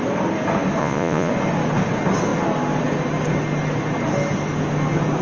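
Railway station concourse ambience: a steady low hum under faint, indistinct background voices.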